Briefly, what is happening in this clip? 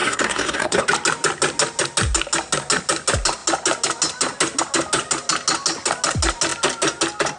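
Wire balloon whisk beating eggs in a stainless steel bowl.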